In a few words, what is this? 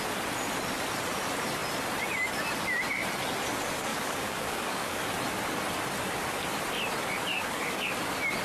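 bird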